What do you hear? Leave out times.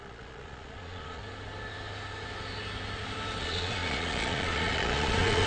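Class 66 diesel-electric freight locomotive approaching, its two-stroke V12 engine's low steady drone growing louder.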